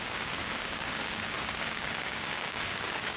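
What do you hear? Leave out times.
Steady rain pattering on an umbrella held overhead, an even hiss with scattered drop ticks.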